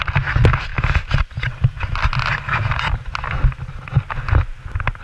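Handling noise from an action camera: a run of clicks and knocks with a scraping rustle as it is moved and straightened on its mount, the loudest knock about half a second in. The rustle stops about two and a half seconds in, leaving scattered knocks over a low rumble.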